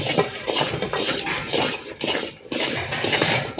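Wooden spatula stirring and scraping thick jaggery syrup in a metal wok, with sesame seeds tipped in from a steel plate; irregular scrapes and light clatter.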